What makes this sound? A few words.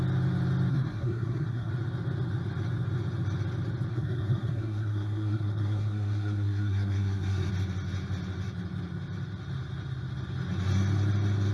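car engine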